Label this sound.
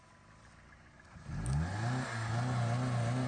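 car engine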